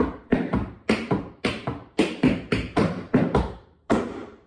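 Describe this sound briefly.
Tap shoes dancing a fast tap combination: sharp metal taps on a floor board in quick rhythmic runs.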